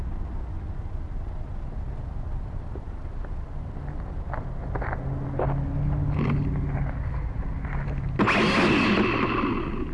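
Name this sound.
drone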